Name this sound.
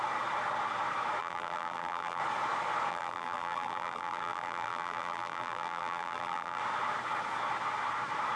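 noise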